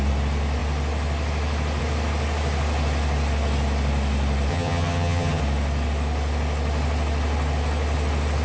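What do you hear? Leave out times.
Large band sawmill running as it saws lengthwise through a wide timber slab: a steady, unbroken low hum.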